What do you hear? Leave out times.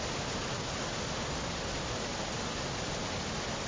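Waterfall cascading over rock boulders: a loud, steady rush of water.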